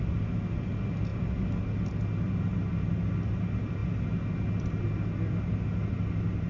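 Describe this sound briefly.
Steady cabin rumble of a Boeing 777-200ER taxiing after landing, its engines at idle, with a faint steady high whine above the low hum.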